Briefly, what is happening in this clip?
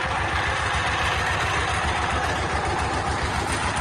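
Single-cylinder 24-horsepower diesel engine of a three-wheeled công nông truck, heard close up, running at low speed with a steady fast chugging.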